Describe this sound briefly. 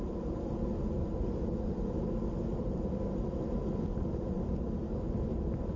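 Steady low rush of wind buffeting the microphone of a bicycle-mounted camera during a fast road-bike descent.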